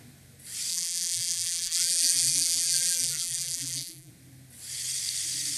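Small yellow plastic-geared DC motor (TT-style gearmotor) spinning a toy wheel, with a gear whine. The whine rises in pitch as the motor speeds up about two seconds in, falls back, and cuts out briefly around four seconds. It then resumes more quietly at the motor's minimum speed. The speed is set by the joystick through the L298N driver's PWM output.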